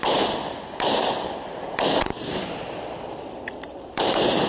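Fireworks going off close to the microphone: about seven sharp bangs, some in quick pairs, each followed by a fading hissing rush.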